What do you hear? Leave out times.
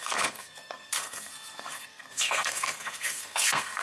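Paper rustling and crinkling as loose script sheets and a small book are leafed through, in a few short spells.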